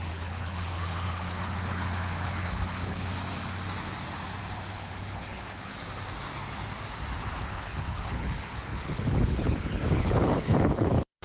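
Pickup trucks and cars driving on a wet, slush-covered road: a steady engine hum with tyres hissing through water and hail slush. A louder rushing stretch comes about nine and a half seconds in, and the sound drops out briefly near the end.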